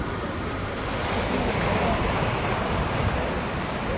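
Airbus A330-900's Rolls-Royce Trent 7000 turbofans running at taxi power: a steady rush of jet noise that swells slightly about a second in, mixed with wind on the microphone.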